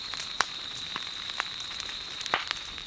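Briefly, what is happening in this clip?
Ferns and brush burning where the lava flow meets the forest: a steady hiss of fire full of sharp crackles and pops, with low rumbling swells now and then. A thin, steady high-pitched tone runs underneath.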